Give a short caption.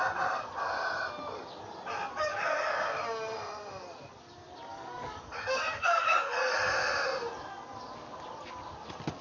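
A flock of white domestic chickens calling: roosters crowing again and again over steady clucking, several birds calling over one another.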